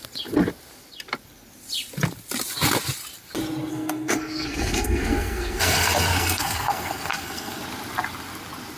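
A few knocks and thumps, then a car engine starts about three seconds in and keeps running, fading over the last couple of seconds as the car pulls away.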